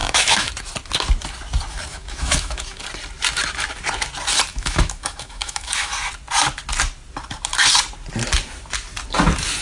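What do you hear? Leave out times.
A hobby box of 2019 Panini Prizm Mosaic basketball cards being torn open and its foil packs handled: irregular sharp tearing and rustling noises.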